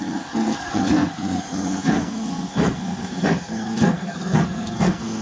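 GWR Saint class two-cylinder 4-6-0 steam locomotive No. 2999 'Lady of Legend' pulling away under steam. Over a steady low rumble, its exhaust chuffs start about one and a half seconds in and come quicker as it gathers speed.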